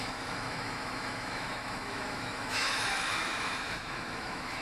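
R46 subway train standing at the platform with its doors closed, its equipment running with a steady rumble. About three seconds in, air hisses out sharply for about a second as the air brakes release for departure.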